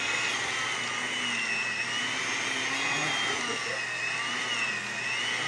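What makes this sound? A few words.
hand mixer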